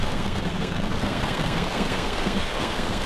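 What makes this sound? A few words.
rain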